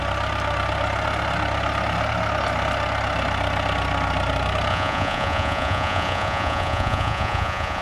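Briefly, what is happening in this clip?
Ford 6610 tractor's four-cylinder diesel engine running steadily under load while pulling a disc plough through dry soil.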